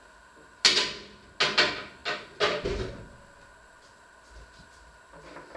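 A quick run of about six sharp knocks and clatters over two and a half seconds, starting about half a second in, each dying away briefly: things being handled in a kitchen. A couple of faint knocks follow near the end.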